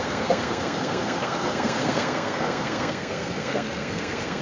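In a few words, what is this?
stream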